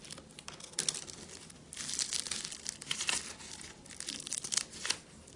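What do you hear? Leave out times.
Soft, fluffy air-dry clay being stirred with a small plastic tool and pulled and squeezed by hand in a plastic tub, making irregular sticky crackling and tearing sounds.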